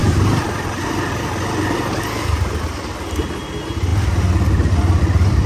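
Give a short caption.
Benelli 302S motorcycle's 300 cc parallel-twin engine running as the bike is ridden at street speed.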